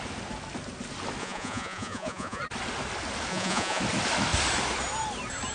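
Calm sea water lapping and sloshing around a wader, with wind buffeting the microphone. Low sloshing surges come about three and a half to four and a half seconds in.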